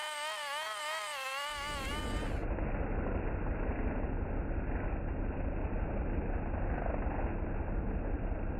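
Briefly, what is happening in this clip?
Maruyama MBS3600RS 36 cc two-stroke backpack brush cutter running hard while cutting tough grass. Its engine note dips and recovers again and again as the cutting head bites into the stems.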